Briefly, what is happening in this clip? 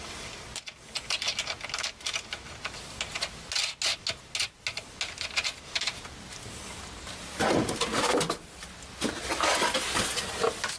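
Small metallic clicks, taps and rustles of hands fastening wire ends onto the threaded terminal posts of a 12-volt marine battery, in irregular bursts.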